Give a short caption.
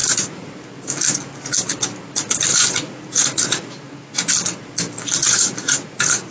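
Plastic MF3RS stickerless 3x3 speedcube being turned at speed during a timed solve.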